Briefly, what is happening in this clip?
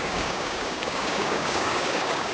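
Sea surf washing against shoreline rocks, with wind buffeting the microphone; a steady wash of noise.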